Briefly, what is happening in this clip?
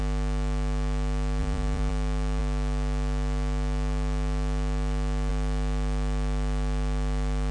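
Steady electrical mains hum.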